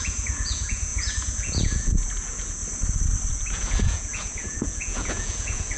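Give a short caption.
A steady, high-pitched insect drone from the riverside forest.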